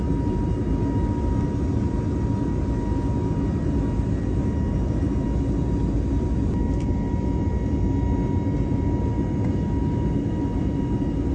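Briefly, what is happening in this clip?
Jet airliner cabin noise: the turbofan engines run with a steady, dense rumble and a constant high whine over it, with no change in power.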